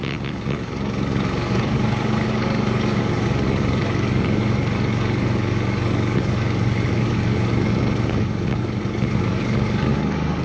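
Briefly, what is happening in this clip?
Petrol engine of a Woodland Mills HM126 portable bandsaw mill running steadily while the band blade saws through a poplar log.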